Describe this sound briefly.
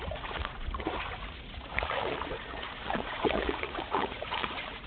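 Hooked fish splashing at the water's surface as it is drawn in to the bank.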